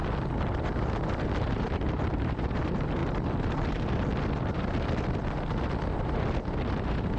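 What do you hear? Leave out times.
Steady wind rush over the microphone while riding a Royal Enfield Meteor 350 motorcycle at road speed, with the bike's engine and tyre noise as a low drone underneath.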